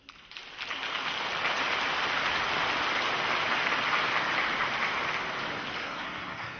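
Audience applause in a concert hall, swelling in about a second, holding, then dying away over the last few seconds.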